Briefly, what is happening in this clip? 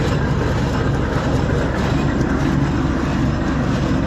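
Tractor engine running steadily under load, towing a sugarcane cutter planter, with the planter's steel frame and furrow openers rattling as they work through the soil.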